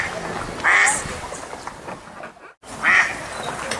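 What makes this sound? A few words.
duck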